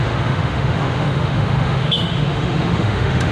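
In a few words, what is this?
traffic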